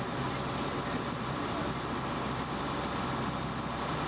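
Boat engine running steadily: a low, even drone with a constant hum underneath.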